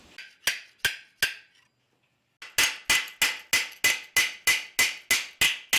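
Small hammer striking a metal overlay strip on an anvil, forming it around a wooden handle core. Three blows, a short gap about two seconds in, then a steady run of about three blows a second, each with a bright ring.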